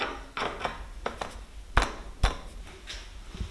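A steel crank being fitted onto the shaft of a manual sheet-metal bending brake: a series of metal clinks and knocks, with two heavier thumps a little past the middle.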